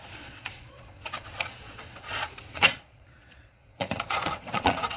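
Clicks and light knocks of the plastic front tray and access door of an HP DeskJet 2131 printer being pulled open by hand, with one sharper knock about three seconds in and a brief lull before more clicks.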